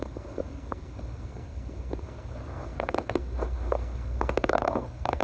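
Wooden popsicle sticks being handled and pressed together: a few faint ticks at first, then a run of quick, sharp clicks and clacks in the second half.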